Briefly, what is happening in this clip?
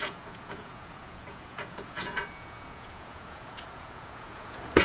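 A run of sharp metallic clanks and clinks as a SnowSport HD utility plow blade and its frame are lifted and knocked against the truck's front hitch mount. A few light clicks come first.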